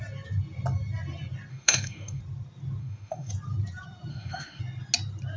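Steel ladle clinking against the stainless-steel pressure cooker and bowl while chicken broth is ladled out: two sharp clinks, about two seconds in and about five seconds in, with lighter taps between.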